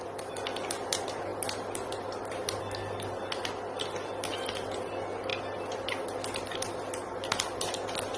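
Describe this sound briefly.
Black mustard seeds crackling and popping in hot oil in a nonstick frying pan.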